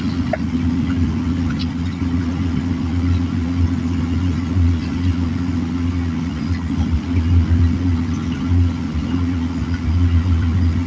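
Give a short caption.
Car driving slowly, heard from inside the cabin: a steady low engine and road hum, with a few faint clicks and rattles.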